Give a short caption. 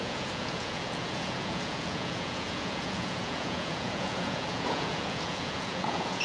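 A steady rushing noise fills the court.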